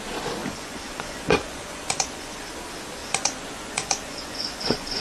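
Computer mouse clicks: one sharp single click, then three quick double-clicks spaced about a second apart.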